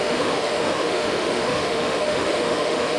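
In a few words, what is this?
vacuum cleaner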